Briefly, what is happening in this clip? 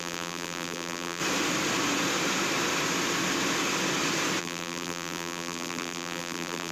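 JCB 3DX backhoe loader's diesel engine running steadily under load while its backhoe digs out a tree stump. Several short knocks come through.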